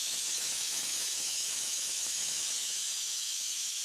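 Pressure cooker on a gas stove letting off steam through its weighted whistle valve: a loud, steady hiss that starts suddenly. It is the sign that the cooker is at full pressure and the tahari inside is cooked.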